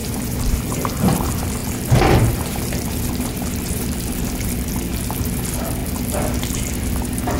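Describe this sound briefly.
Cast-iron skillet set down on a gas stove's metal grate.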